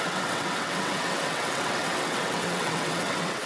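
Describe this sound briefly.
Ship's engine-room machinery running.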